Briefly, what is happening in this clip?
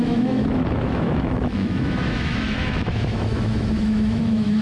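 Traxxas Aton quadcopter's four motors and propellers humming steadily, heard up close from the drone-mounted camera. The pitch dips and rises a few times as the throttle changes, with brief swells of wind rush.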